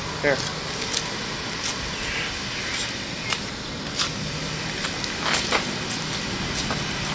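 Steady low mechanical hum, with scattered light clicks and taps as someone walks into place.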